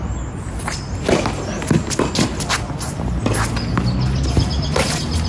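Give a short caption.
Tennis ball being struck by rackets and bouncing on a hard court during a rally.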